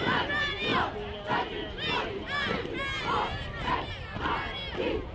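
A youth football team shouting together in unison, many high young voices in rhythmic group calls about twice a second.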